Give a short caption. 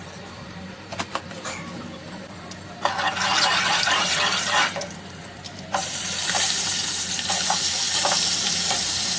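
Crab pieces sizzling as they fry in hot oil in a pot, stirred now and then.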